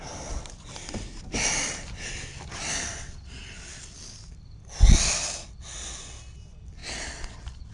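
A man's heavy panting close to the microphone, out of breath from jogging: quick noisy breaths about every two-thirds of a second. A loud bump on the microphone about four and a half seconds in.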